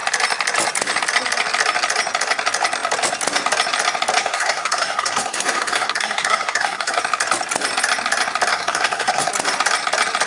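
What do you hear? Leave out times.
Model vertical Domestic gas engine running steadily on propane, a fast continuous mechanical clatter.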